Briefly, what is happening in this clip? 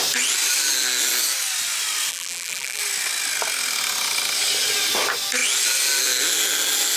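Electric sliding miter saw making several cuts through wooden blocks, its motor winding up and spinning down between cuts.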